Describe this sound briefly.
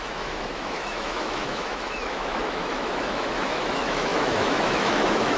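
Ocean surf: waves rushing in and drawing back.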